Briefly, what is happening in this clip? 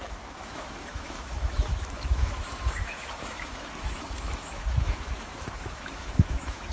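A small stream trickling steadily in a roadside ditch, with a few faint bird chirps.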